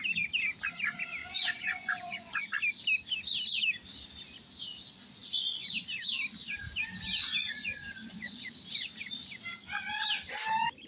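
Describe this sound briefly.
Indian Runner ducklings peeping in quick high trains of chirps throughout.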